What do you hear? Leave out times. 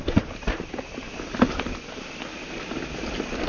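Mountain e-bike riding over a rough trail: steady tyre and rolling noise with frequent clatter and knocks from the bike over bumps, swelling and easing as the terrain changes.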